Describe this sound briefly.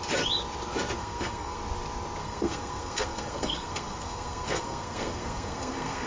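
Scattered metal clinks and knocks of hand tools as a nut is worked onto a bolt on a truck's front suspension, over a steady faint whine.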